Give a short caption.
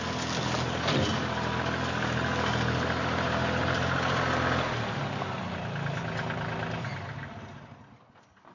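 Kioti CK2610 compact tractor's three-cylinder diesel engine running as the tractor drives closer, growing louder.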